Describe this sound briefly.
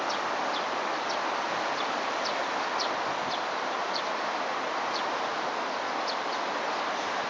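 Steady rushing of flowing river water.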